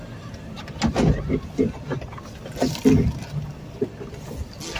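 Jeep Wrangler body and suspension giving scattered light knocks and creaks as it inches backward over rough trail ground, under a faint low running sound.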